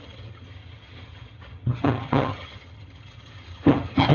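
Dishes knocking: a plate of sliced boiled eggs clattering against the serving tray, two pairs of sharp knocks, about two seconds in and again near the end.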